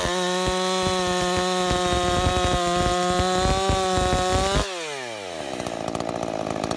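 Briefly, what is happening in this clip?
Modified Husqvarna 359 two-stroke chainsaw idling.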